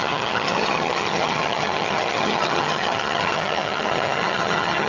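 Water of a shallow stream running steadily over rocks and stones, heard close up.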